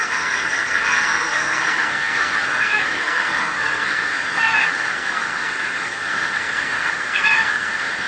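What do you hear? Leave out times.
A large flock of wild geese calling in the air overhead: a dense, continuous chorus of honking, with a few nearer, louder calls standing out now and then.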